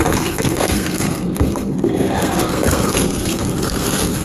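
Clear plastic shrink-wrap being torn and peeled off an iPad mini box, crinkling and crackling, with a sharp snap as it begins.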